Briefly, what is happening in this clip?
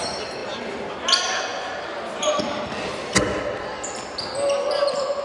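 Basketball being dribbled and bounced on a hardwood gym floor, short sharp knocks scattered through, under players' and spectators' voices calling out in a large, echoing hall.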